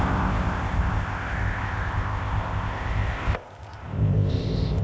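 Steady outdoor background noise without distinct events. About three and a half seconds in it changes abruptly to a low wind rumble on the microphone, with a faint whirr as a spinning reel's handle is wound.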